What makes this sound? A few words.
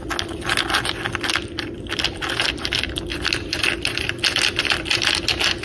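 cat chewing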